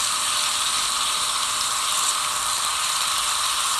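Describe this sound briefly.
HO scale model trains running on the layout: a steady mechanical whirr of motors, gears and wheels on the rails.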